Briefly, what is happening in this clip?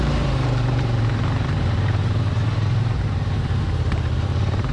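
Off-road quad or side-by-side engine running under way, its note climbing and falling back a few times as the throttle is worked, over a steady rushing ride noise.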